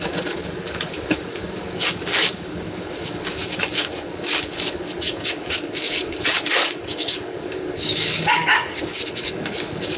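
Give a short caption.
Hand trigger spray bottle spritzing onto an engine block in short hissing bursts, some single and some in quick runs, with pauses between.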